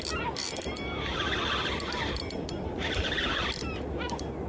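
Seagulls calling at a distance in short, scattered chirping bursts over a steady low rumble, with a few light clicks.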